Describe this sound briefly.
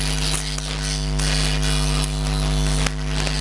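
Steady electrical mains hum and buzz from an open public-address microphone channel, over a high hiss.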